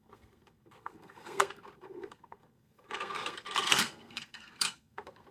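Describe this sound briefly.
Plastic parts of a Transformers MP-10 Optimus Prime toy trailer being handled: scattered clicks and rattles.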